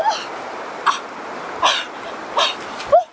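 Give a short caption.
A woman's loud rising exclamation of surprise, a drawn-out "ooh" that cuts off sharply.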